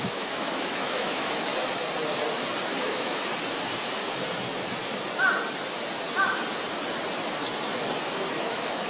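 Steady outdoor background hiss, with two short calls about a second apart near the middle.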